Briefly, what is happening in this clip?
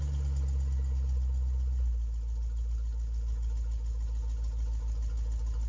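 1965 Chevy C10 pickup's engine cold-started through newly fitted dual mufflers with short turned-down pipes.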